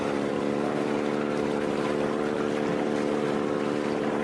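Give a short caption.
Small fishing boat's engine running at a steady speed, a constant even hum.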